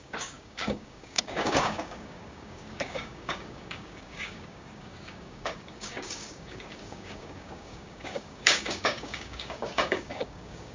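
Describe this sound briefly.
Irregular clicks, knocks and rustling as a Roman blind is handled and fitted at the top of a plastic window frame: hard plastic parts clacking against the frame and the folded fabric rustling.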